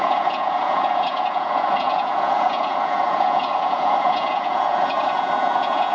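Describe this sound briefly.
00 gauge model train running on the layout's track: a steady mechanical hum with a constant scraping rattle and many small irregular clicks from the wheels.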